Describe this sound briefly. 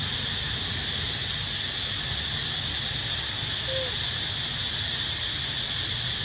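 Steady outdoor background noise: a constant high hiss over a low rumble.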